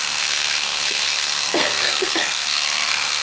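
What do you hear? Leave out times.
Electric dog-grooming clipper with a 9 mm comb attachment running steadily as it shaves through a wet, felted poodle coat. Its buzz swells and eases as the blade works through the matted hair.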